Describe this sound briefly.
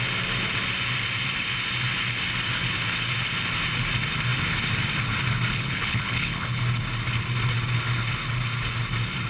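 Motorcycle ridden at highway speed.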